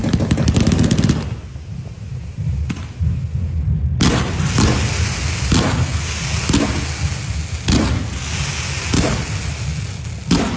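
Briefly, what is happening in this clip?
Fireworks cakes firing.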